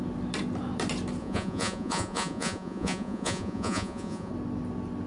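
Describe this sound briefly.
Forks and spoons clinking and scraping against ceramic plates and a soup bowl during a meal.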